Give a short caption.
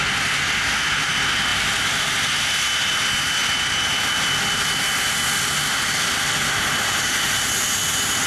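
Airbus A330-300 jet engines at takeoff power as the airliner starts its takeoff roll: a loud, steady rush with a high whine.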